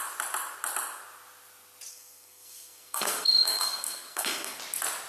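Table tennis ball clicking off rackets and table: a few hits, a pause of about two seconds, then a fast rally of quick clicks a few times a second, with a brief shoe squeak on the hall floor early in the rally.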